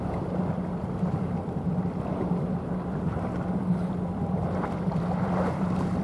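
Steady low drone of a general cargo ship's diesel engine passing across the water, over wind noise on the microphone.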